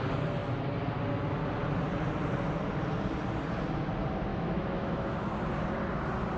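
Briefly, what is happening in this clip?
Boeing 747-8 freighter's four GEnx jet engines at takeoff power as it climbs out.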